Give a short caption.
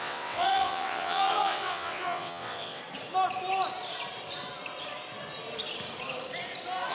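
Basketball game in a school gym: a steady crowd murmur with a basketball bouncing on the hardwood and a few thuds.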